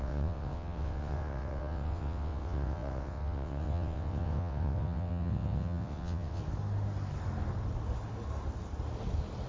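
Wind rushing over the microphone of a bike-mounted action camera, together with tyre noise, while riding along a paved path. A low steady hum grows louder about three and a half seconds in and continues.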